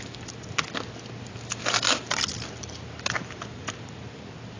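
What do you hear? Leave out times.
Cracked plastic casing and shattered screen of a smashed white plastic MacBook being bent and pried apart by hand.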